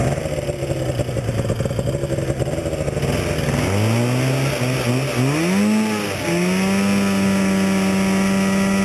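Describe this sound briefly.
1970 Scorpion Stinger snowmobile's 640 two-stroke engine running at speed.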